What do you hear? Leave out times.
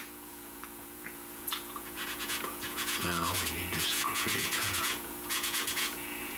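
Fingers rubbing soft pastel into paper to blend it: two spells of quick back-and-forth scratchy strokes.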